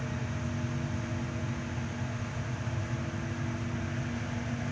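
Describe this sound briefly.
Steady running noise heard from inside a Kelana Jaya Line LRT train moving along elevated track: an even rumble of wheels on rails with a steady low motor hum.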